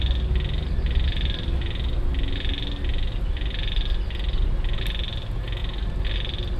Marvelous clacking frogs at the pond in front of Puh Annas amazing guesthouse, so quiet and beautiful.
Amphoe Hot, Chang Wat Chiang Mai, Thailand, 20 August 2017, 19:30